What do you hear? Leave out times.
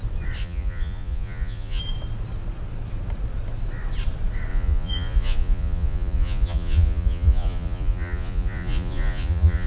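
Birds calling repeatedly in short notes, in little runs of several, over a steady low rumble with a few soft low thumps.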